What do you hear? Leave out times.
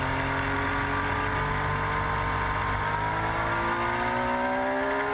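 Motorcycle engine heard from an onboard camera at speed, its pitch climbing and stepping down again and again with throttle and gear changes.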